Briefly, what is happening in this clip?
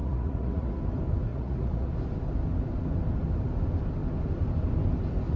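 Steady low rumble of a car driving, heard from inside the cabin.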